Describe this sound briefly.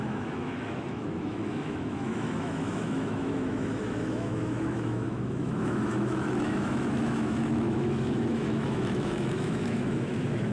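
A pack of BriSCA F1 stock cars racing, their V8 engines running loud together, with revs rising and falling as the cars lap the oval.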